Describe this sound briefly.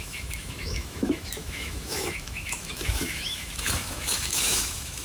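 A small bird calling over and over with short rising chirps.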